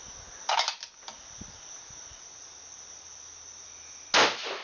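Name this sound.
rifle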